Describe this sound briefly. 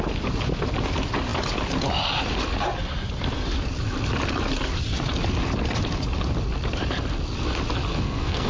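Wind buffeting the camera microphone over the sound of a mountain bike's tyres running fast on a dry dirt trail, with rattles and knocks from the bike over bumps.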